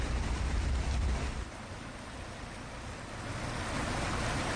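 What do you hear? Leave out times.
Steady rain with muddy floodwater rushing over rocks, heard as an even hiss.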